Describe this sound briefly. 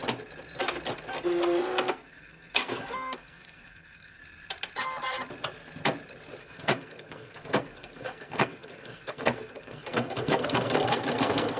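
Brother NV2600 embroidery machine stitching at speed, a fast even rattle of needle strokes.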